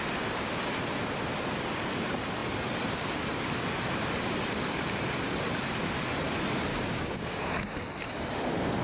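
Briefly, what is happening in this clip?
Whitewater rapids rushing, heard close up from a canoe in the current.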